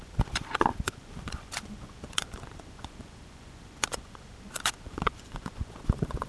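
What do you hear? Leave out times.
Irregular clicks and knocks of hand tools, screws and a plywood panel being handled and set down on a countertop, a few of them sharper and louder than the rest.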